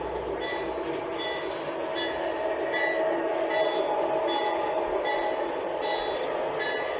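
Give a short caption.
Lionel LionChief O-scale train rolling on three-rail track: a steady rumble of wheels and motors.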